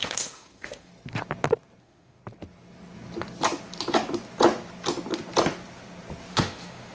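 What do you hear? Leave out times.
Slime being squished and stretched by hand: irregular wet clicks and squelches.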